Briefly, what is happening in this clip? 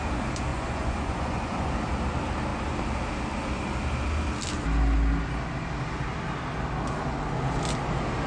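Steady road traffic noise, a constant low hum with a wash of tyre noise.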